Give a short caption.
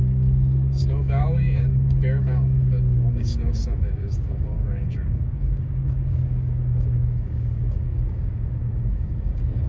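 Car interior noise while driving on a snowy road.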